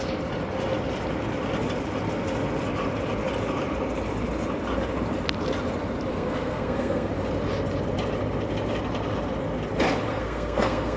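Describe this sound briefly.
Train rolling past slowly: a steady rumble with a constant hum and scattered clicks of wheels over the rails.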